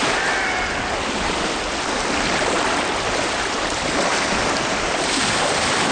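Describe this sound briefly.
Small lake waves washing in over a sandy shore.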